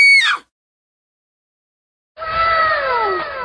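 A loud, high-pitched scream held at one pitch for about a second, dropping off at the end. After a short silence, a pitched sound sliding down in pitch begins near the end, repeating over itself like an echo.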